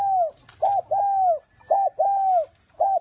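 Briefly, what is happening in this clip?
Spotted dove cooing.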